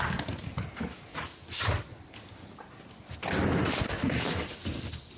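A dog moving about on a tile floor: scattered short scuffs and clicks, with a louder rustling burst about three and a half seconds in that lasts about a second.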